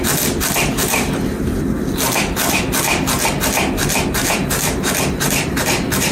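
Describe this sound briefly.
Kitchen knife chopping fresh dill on a bamboo cutting board.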